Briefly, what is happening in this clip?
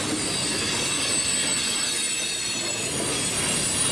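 Freight train of tank cars rolling past close by: a steady rumble and rattle of steel wheels on the rails, with a continuous high-pitched squeal from the wheels.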